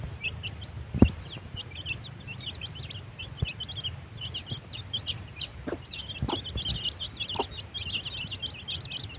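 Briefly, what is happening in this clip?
A brood of chicks peeping nonstop in quick, high chirps while pecking at rice, with a hen clucking now and then.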